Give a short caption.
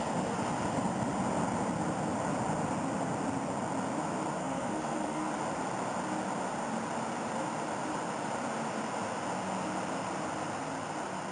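Surf washing onto a sandy beach.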